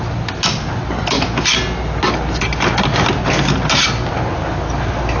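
Screwdriver clinking and scraping against the steel rear drum-brake shoes and backing plate as the shoes are pried apart: a string of irregular metallic clicks and short scrapes, the loudest about one and a half seconds in and a longer scrape about three and a half seconds in.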